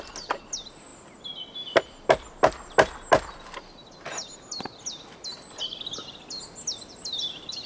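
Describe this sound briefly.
Repeated sharp strikes on wood, coming in quick runs of several blows with pauses between. A bird chirps rapidly and repeatedly in the background through much of it.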